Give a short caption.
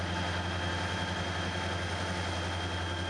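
CSX diesel locomotives running as they approach and pass close by.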